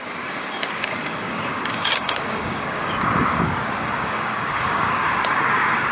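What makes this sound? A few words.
rifle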